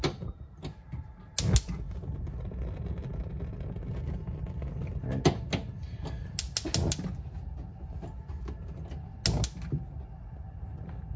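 Furrion three-burner gas cooktop's spark igniter clicking in short bursts as the burner knobs are pushed in and turned to light the burners, over a steady low rumble.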